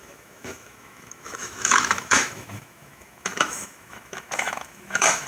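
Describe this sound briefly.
Scattered light clicks and taps of small plastic toys being handled and set down on a windowsill.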